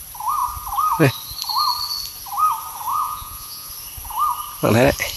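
A bird calling repeatedly in the forest: faint, short arched whistled notes, a few half a second in loose runs.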